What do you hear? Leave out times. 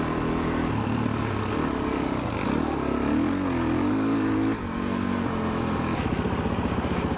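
Suzuki DR-Z400SM's single-cylinder four-stroke engine running under way on a dirt trail, its revs rising and falling again and again with the throttle.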